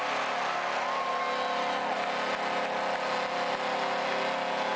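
Arena goal horn sounding one long, steady blast over a cheering crowd, signalling a home-team goal.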